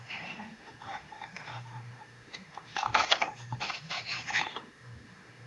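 Paper pages of a picture book rustling and crinkling as the book is handled and held up, in faint scattered crackles that are busiest a little past the middle.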